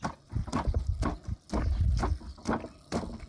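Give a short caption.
Irregular clicks, taps and rustling from hands working on a plastic tarp, with water splashing from a garden hose.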